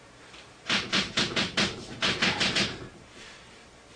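Chalk writing on a blackboard: about ten quick, sharp taps and strokes as a kanji character is written, starting about a second in.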